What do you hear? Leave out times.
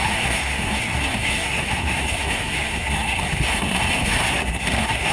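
Steady wind rush and buffeting on the microphone of a motorcycle at highway speed, with the motorcycle's engine and tyre noise underneath.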